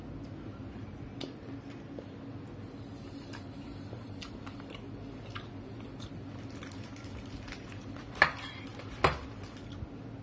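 Tabletop handling noises: a spoon and stainless steel bowl, a paper food box and a plastic bag being moved about, with scattered light clicks and two sharp knocks less than a second apart about two-thirds of the way in. A low steady hum runs underneath.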